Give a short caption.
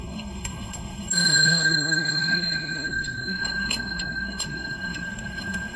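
French Sevres mantel clock's movement striking on its bell.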